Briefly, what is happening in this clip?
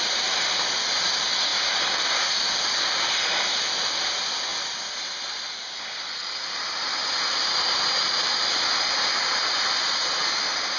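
Gas torch flame hissing steadily as it heats a steel bar, its level slowly rising and falling several times.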